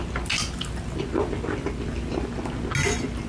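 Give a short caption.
Metal fork clinking and scraping on a dinner plate: four short sharp clinks.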